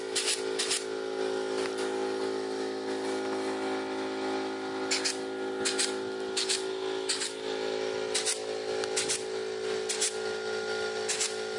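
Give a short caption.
Pneumatic clip gun firing again and again as it clamps wire clips onto welded wire mesh to join cage panels: sharp clicks in quick runs with short pauses, with air hiss. A steady droning tone runs underneath.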